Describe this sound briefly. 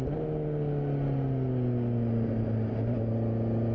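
Honda CBR1000RR-R Fireblade SP's inline-four engine heard on board, its pitch climbing under acceleration in several pulls, dropping suddenly at gear changes and falling away as the throttle closes between them.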